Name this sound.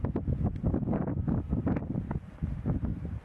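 wind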